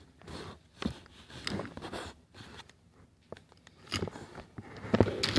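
Irregular handling noises: short knocks, rubs and rustles of hands moving on a tabletop and near the recording device, busier and louder about four and a half seconds in.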